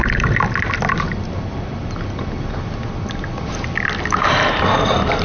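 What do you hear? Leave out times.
Tea poured from a clay teapot into small clay cups.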